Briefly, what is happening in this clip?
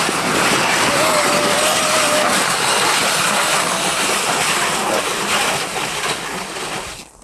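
Plastic sled sliding over packed snow as it is towed, a steady scraping hiss.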